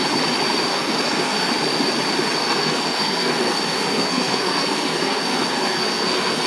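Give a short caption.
Shallow rocky stream rushing and splashing over stones in a steady flow, with a steady high-pitched whine above it.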